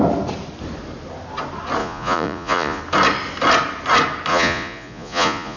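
Rhythmic back-and-forth strokes of a hand tool on wood, a rubbing, rasping sound: a run of about ten strokes, two or three a second, starting about one and a half seconds in.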